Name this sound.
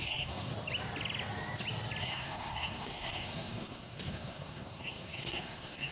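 insects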